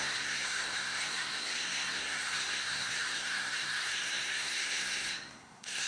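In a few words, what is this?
robot motors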